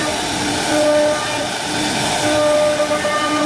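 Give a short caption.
CNC wood router running: the spindle whines at a steady pitch while the bit carves a relief pattern into a wooden panel, over a hiss of cutting. The whine fades briefly now and then as the cutter moves along its path.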